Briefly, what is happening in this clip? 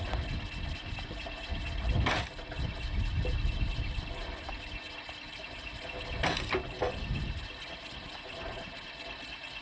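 Homemade belt-driven, gearbox-powered firewood splitter running steadily.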